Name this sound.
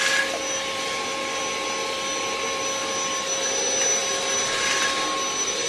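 vacuum cleaner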